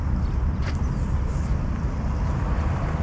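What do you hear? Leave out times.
Steady low rumble of outdoor city noise on an open square, with a couple of faint short ticks.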